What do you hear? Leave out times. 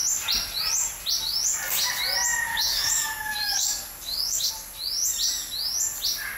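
Small birds chirping without a break.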